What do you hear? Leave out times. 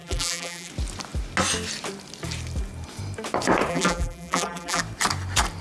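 Large kitchen knife mincing diced pear, kiwi and strawberry on a wooden cutting board, each stroke knocking against the wood.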